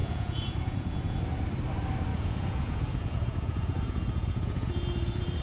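Motorcycle engine running steadily as the bike rolls slowly through street traffic, with a short high-pitched tone near the end.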